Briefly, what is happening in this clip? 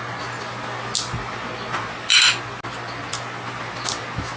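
Bicycle freewheel parts clicking as they are taken apart by hand.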